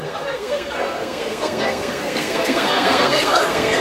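Many people chattering at once in a large room, voices overlapping with no single speaker standing out; a man's voice finishes a word right at the start.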